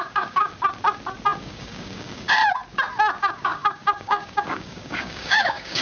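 A woman laughing heartily in quick, rhythmic runs of ha-ha syllables: two long bouts with a short pause between them, then a few shorter outbursts near the end.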